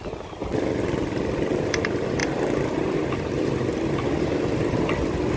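Steady low rumble of a bicycle rolling along a concrete street, tyre and wind noise, which grows louder about half a second in; a couple of faint ticks come in the middle.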